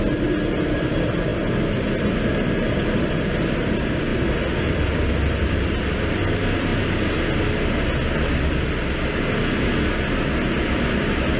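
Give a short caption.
Loud, steady drone of a cargo ship's engine-room machinery running.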